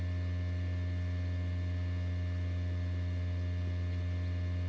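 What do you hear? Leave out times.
Steady low hum of an egg incubator's motor or fan, running without change, with a stack of fixed higher overtones above the deep hum.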